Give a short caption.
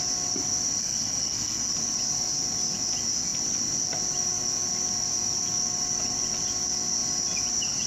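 Steady, high-pitched insect chorus.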